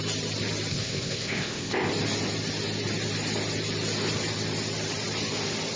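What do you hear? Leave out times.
Toilet roll converting and packing machinery running.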